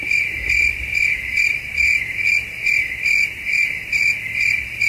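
Crickets chirping: an even run of high, clear chirps, about two a second, over a faint low hum.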